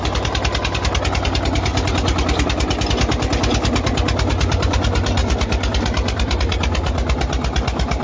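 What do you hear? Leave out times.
Eicher 241 tractor's single-cylinder air-cooled diesel engine running hard under load while pulling a disc harrow through soft soil, its exhaust giving rapid, even, loud beats.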